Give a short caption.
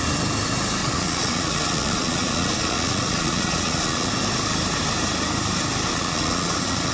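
Eurocopter EC135 air ambulance helicopter running on the ground with its rotors turning: a steady turbine whine over an even rush of engine and rotor noise, holding level throughout.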